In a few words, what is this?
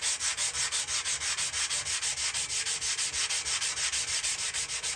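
sandpaper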